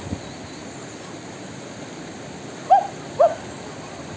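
River water running over rocks in a steady rush. About three seconds in, two short rising-and-falling yelps half a second apart, the loudest sounds here.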